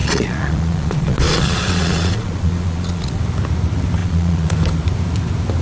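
Embroidery floss pulled through fabric stretched in a hoop: a soft rasp about a second in, with a couple of light clicks, over a faint steady hum.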